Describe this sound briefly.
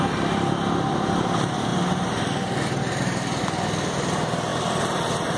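Steady traffic noise.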